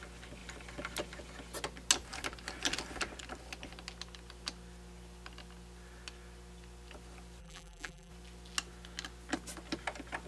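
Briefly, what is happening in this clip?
Light metallic clicks and taps as small steel parts are handled by hand at a stopped metal lathe chuck, in two loose clusters.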